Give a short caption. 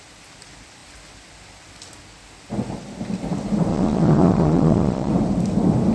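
Thunder.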